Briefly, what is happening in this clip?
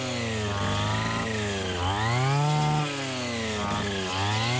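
Two-stroke petrol brushcutter running at high revs while clearing dense weeds.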